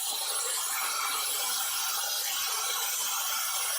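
Dyson hair dryer with a diffuser attachment running at a steady pitch, an even hiss of blown air.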